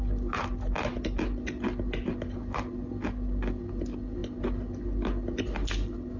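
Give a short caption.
Chalk being bitten and chewed: a steady stream of sharp crunches and crumbling clicks, irregular and close together, over a faint steady low hum.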